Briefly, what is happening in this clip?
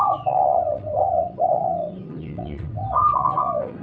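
Spotted doves cooing over and over, their phrases overlapping almost without pause.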